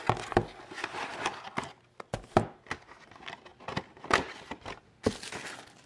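Shrink-wrapped cardboard trading-card mini boxes being handled and set down on a table: plastic wrap crinkling at first, then a series of separate light knocks and taps.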